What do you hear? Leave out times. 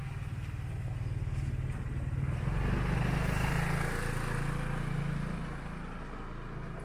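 A motor vehicle passing close by.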